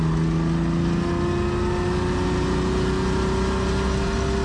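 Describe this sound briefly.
The M50B25 2.5-litre inline-six of a 1993 BMW E36 325i, running through tubular headers and an aftermarket exhaust, heard from inside the cabin while driving.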